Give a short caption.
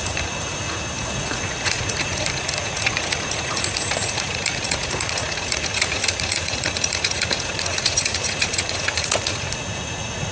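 A couple of footsteps on leaf litter.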